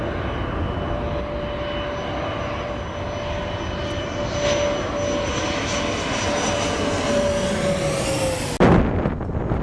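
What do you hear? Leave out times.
Bombardier CRJ regional jet on final approach, its two rear-mounted turbofans giving a steady whine over a broad engine rush.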